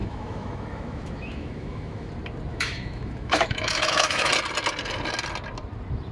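Hydraulic floor jack being released and lowered, then pulled out from under the car: after a quiet start and a single click, a dense metallic rattling and scraping begins about halfway in as the jack and its wheels are dragged over the asphalt.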